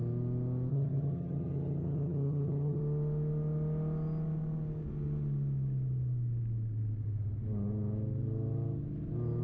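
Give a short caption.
Honda Civic Nouva's four-cylinder engine pulling uphill under load, heard from inside the cabin.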